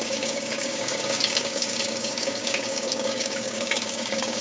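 Whirlpool Direct Drive top-loading washer filling with hot water: a steady rush of water pouring into the tub, with a steady tone underneath.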